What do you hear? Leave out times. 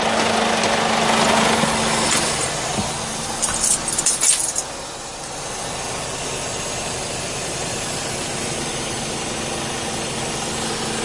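Scania G440 truck's diesel engine idling steadily.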